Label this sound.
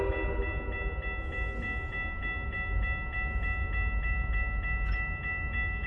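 crossing bell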